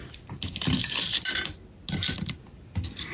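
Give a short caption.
Clear acrylic card display stands being set down and arranged on a tabletop: a series of light plastic taps and clicks with soft rustling between them.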